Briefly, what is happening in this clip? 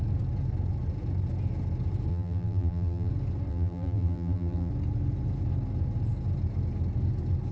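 Scania K230UB city bus's five-cylinder diesel engine running steadily with a deep drone.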